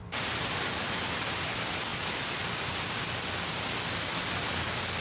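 Airbrush spraying paint: a steady, even hiss of air that starts suddenly just after the beginning and holds without a break.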